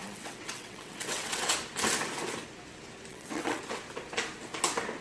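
Irregular rustling, crinkling and clicking of gifts and their packaging being handled.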